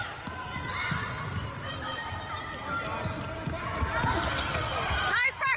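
Players' trainers thudding on a wooden sports-hall floor while voices carry in the echoing hall, then sharp high-pitched squeaks near the end.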